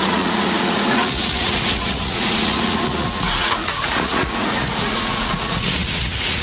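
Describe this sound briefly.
A semi-truck's engine running with a steady low drone as the truck pulls in, over the even hiss of falling rain.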